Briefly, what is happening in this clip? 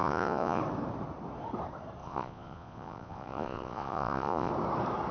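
Electric RC cars driving on a dirt track.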